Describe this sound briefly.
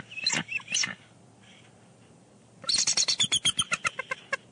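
Pair of bald eagles calling back and forth at the nest in runs of rapid, high, stuttering chatter.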